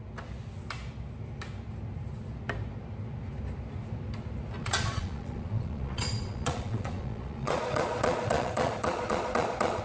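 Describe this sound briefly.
Hand hammer striking the edge of an aluminum sheet panel over a wooden form, each blow ringing slightly. A few scattered knocks come first.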